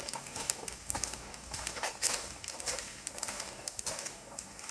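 A hand-pushed measuring wheel rolling over gritty concrete with footsteps alongside: a run of light, irregular clicks and scuffs.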